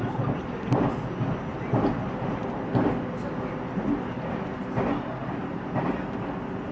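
Cabin noise of a JR 313-series electric train running at speed: a steady rumble of wheels on rails, with clacks about once a second as the wheels cross rail joints.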